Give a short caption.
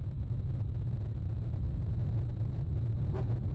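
Loud steady low rumble throughout.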